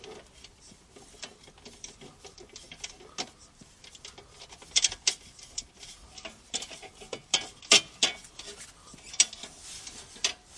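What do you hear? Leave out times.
A thin metal LAILE under-panel plate being handled and fitted against the car's underside: irregular clicks, taps and light metallic knocks, in clusters with short gaps between them.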